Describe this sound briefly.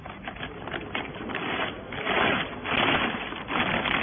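Thin plastic bag crinkling and rustling as it is handled around a compressed rag bale at the baler's outlet.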